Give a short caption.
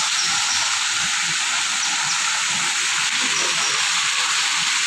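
Steady high-pitched hiss of tropical forest ambience.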